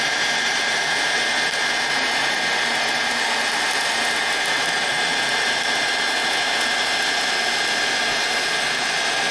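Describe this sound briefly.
1,500-watt, 500 °C Mastercraft heat gun blowing steadily, its fan motor running with a constant high whine over the rush of hot air.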